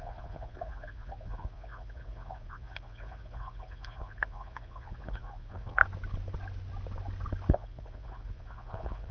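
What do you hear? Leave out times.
Underwater swimming-pool sound heard through a submerged camera: a steady low hum with scattered sharp clicks and crackles.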